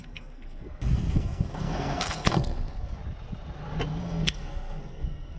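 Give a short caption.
Car tyre rolling slowly over plastic baby rattles, with repeated cracking and crunching of breaking plastic, about six bouts in all, over the low rumble of the car's running engine.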